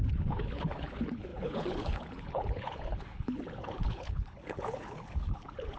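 Kayak paddle strokes: the blades of a double-bladed paddle dipping and pulling through lake water, with splashing and dripping.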